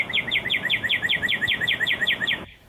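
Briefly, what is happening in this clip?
Outdoor garden ambience with a steady soft hiss and a few scattered bird chirps.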